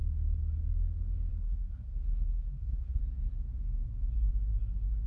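A car driving along a road: a steady low rumble of engine and road noise, with a brief dip about two seconds in.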